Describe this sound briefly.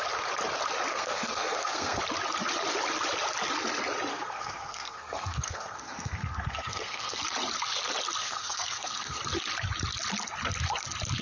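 Moving river water rushing and trickling along the side of a wooden canoe.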